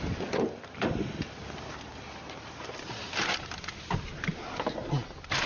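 Scattered knocks and clicks of a car door being opened and someone climbing into the car, with a longer rustling clatter near the end.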